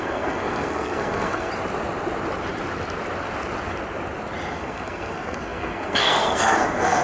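Steady wind and water noise. About five and a half seconds in, a run of louder splashes begins as a hooked speckled trout is brought to the landing net.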